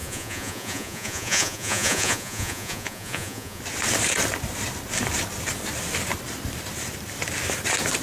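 Fabric and felt rustling as the cloth pages and flaps of a handmade quiet book are handled, with a few short scratchy rustles, the loudest about four seconds in and another near eight seconds.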